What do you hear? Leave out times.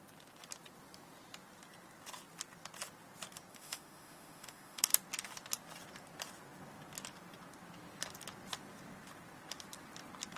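A 3x3 Rubik's cube being solved by hand, its plastic layers clicking and clacking as they are turned in quick, irregular runs.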